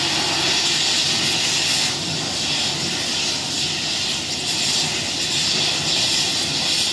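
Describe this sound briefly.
Machinery at a night-time railway track work site giving a loud, steady hiss over a low rumble.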